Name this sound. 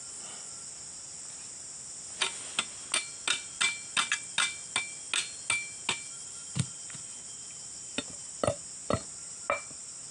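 machete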